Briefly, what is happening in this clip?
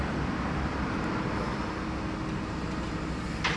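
Diesel engines of a JCB backhoe loader and a site dumper running steadily.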